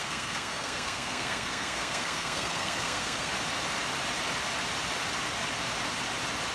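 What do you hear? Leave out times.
Heavy rain falling steadily, a continuous even hiss of drops on the ground and foliage.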